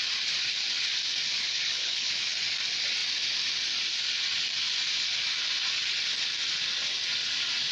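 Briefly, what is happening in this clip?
Ground beef, diced potatoes and onion frying in a nonstick pan: a steady sizzle.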